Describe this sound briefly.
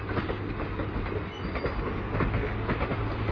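Passenger coaches of an Indian Railways express train rolling past at low speed as it leaves the station: a steady rumble with frequent clicks and clatter from the wheels on the rails.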